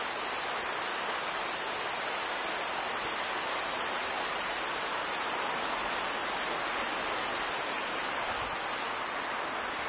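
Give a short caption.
A steady, high-pitched chorus of insects.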